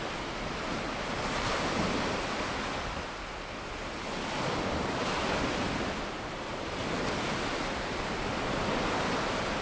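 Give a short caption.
Small waves breaking and washing up a sandy beach.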